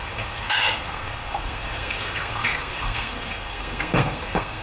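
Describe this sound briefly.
Dishes and utensils clattering at a kitchen sink as a bowl and spoon are handled.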